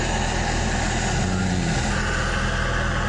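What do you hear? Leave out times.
Small propane camp stove burner running steadily, a continuous even hiss with a low hum under it, heating water for coffee.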